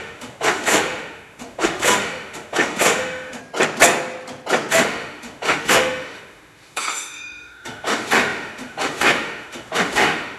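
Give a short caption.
Heidelberg SORDZ two-colour offset printing press running.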